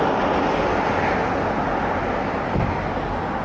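Military aircraft engine noise, a loud rushing roar at first that steadily fades as the aircraft moves away. A single short click sounds a little past two seconds in.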